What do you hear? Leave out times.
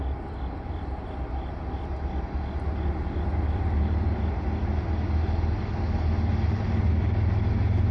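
Freight train approaching with its diesel locomotive growing steadily louder.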